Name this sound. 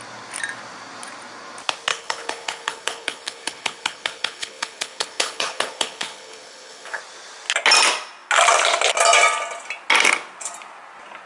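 kitchen utensils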